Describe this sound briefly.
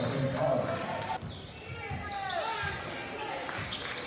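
Crowd murmur and chatter in a gymnasium during a basketball game, with a basketball bouncing on the hardwood court.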